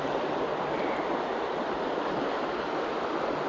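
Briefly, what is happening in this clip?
Shallow river flowing steadily over a rocky riffle: an even rushing of water.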